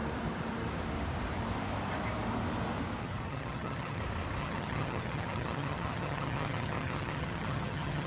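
Steady rumble and hiss of road traffic and wind around a railroad grade crossing. About three seconds in, the crossing's warning bell starts a fast, high-pitched ringing that repeats evenly, with the gates down ahead of an approaching train.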